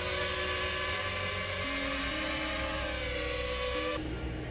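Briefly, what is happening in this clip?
FPV racing quad's brushless motors whining under throttle, the whine rising and falling in pitch.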